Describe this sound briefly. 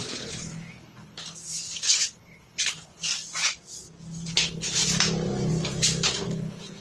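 Stiff steel fence wire clinking and scraping against a metal tube as it is handled and pushed in, a series of irregular sharp metallic clinks.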